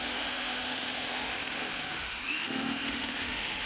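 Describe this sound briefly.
Corded jigsaw cutting a thin plywood board.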